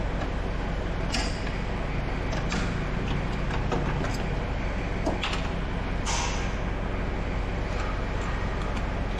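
Hand tools clicking on metal parts in a car's engine bay: a handful of sharp clicks and a short scrape a little after five and a half seconds in, over a steady low background hum.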